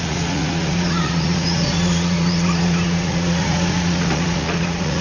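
Kobelco SK140 hydraulic excavator's diesel engine running with a steady low hum, getting a little louder about half a second in while the machine swings round and lowers its arm.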